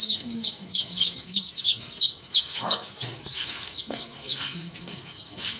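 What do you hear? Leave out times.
Brooding chicken chicks peeping: many short, high, downward-sliding peeps from several chicks at once, overlapping in a rapid stream.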